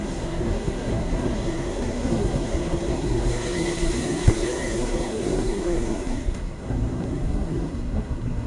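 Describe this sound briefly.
Polini-tuned small motorbike engine running on the road, with wind on the microphone.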